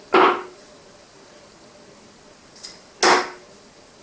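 Two 23 g tungsten steel-tip darts striking a bristle dartboard, about three seconds apart, each a short sharp hit that dies away quickly.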